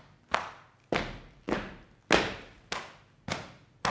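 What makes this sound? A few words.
slaps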